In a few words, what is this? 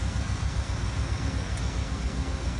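diesel locomotive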